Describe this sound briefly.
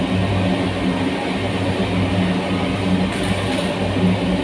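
Cremation furnace burner running steadily: a low hum under an even rush of noise, with a couple of faint ticks.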